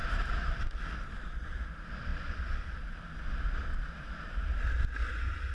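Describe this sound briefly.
Wind buffeting the microphone while skiing downhill.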